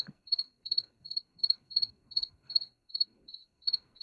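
Cricket chirping, high-pitched, about three chirps a second in a steady rhythm.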